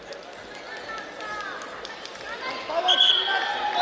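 Voices calling out across a large sports hall over its steady murmur, with a loud, high-pitched shout about three seconds in and faint scattered knocks.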